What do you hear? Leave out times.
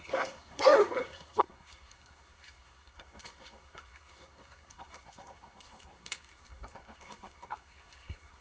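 Chickens.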